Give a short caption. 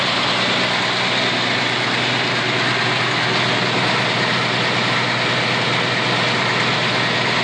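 Caterpillar six-cylinder diesel engine of a towable 75 kW generator set running steadily at a constant speed.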